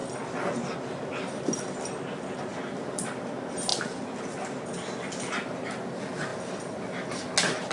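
Standard schnauzer making soft dog noises, with a scatter of short sharp clicks and taps, the loudest about seven seconds in.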